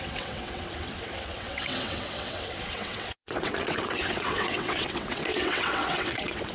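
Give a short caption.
Tamarind water trickling and pouring from a steel bowl into a steel pot of fish curry as the pulp is squeezed by hand.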